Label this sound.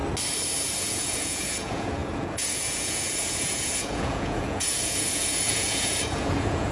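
laser welder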